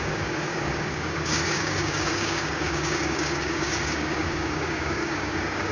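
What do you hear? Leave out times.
Hot oil in a kadai sizzling and crackling as athirasam dough is deep-fried.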